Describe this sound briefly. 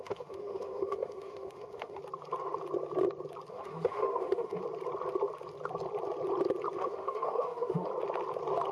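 Muffled underwater noise picked up by a camera submerged in a waterproof housing: a steady churning wash of water that swells and fades irregularly, with a few faint low thuds.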